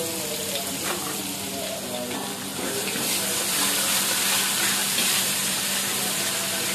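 Hot oil sizzling as corn fritters deep-fry in a pan and vegetables stir-fry in a wok, with a spatula stirring through the wok and a few light ticks. The sizzle grows louder about two and a half seconds in.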